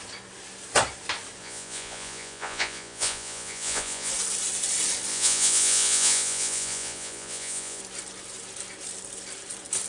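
A paper towel rustling and crinkling in plastic-gloved hands, with a few light clicks and knocks in the first half and a longer, louder rustle around five and a half seconds in. A faint low steady hum runs beneath.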